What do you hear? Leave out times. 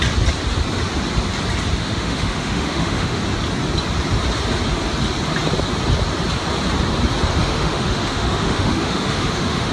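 Hurricane-force wind and wind-driven rain, a steady rushing noise, with gusts buffeting the microphone in a low, rumbling flutter.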